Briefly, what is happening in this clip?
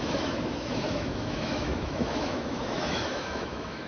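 Double-stack intermodal freight cars rolling past close by, the steel wheels clicking over rail joints in a steady clickety-clack.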